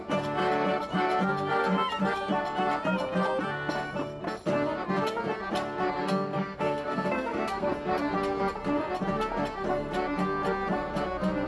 Berlin - Gudruns Kulturraum, Klezmer sounds
the recordist, on his way home, was attracted by klezmer like sounds in front of Gudruns Kulturraum.